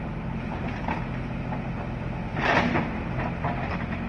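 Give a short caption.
JCB backhoe loader's diesel engine running steadily at about 1400 rpm while the backhoe bucket digs into the soil.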